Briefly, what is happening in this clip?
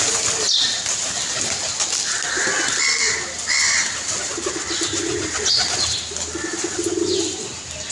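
A flock of domestic pigeons cooing again and again, with sudden loud wing flaps as birds take off and land.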